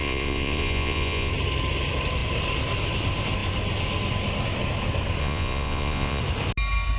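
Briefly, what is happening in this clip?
Freight train passing: CSX diesel locomotives leading an intermodal train, with a steady rumble of engines and wheels.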